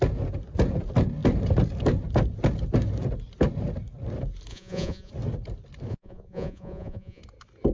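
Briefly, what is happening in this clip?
Close handling noise.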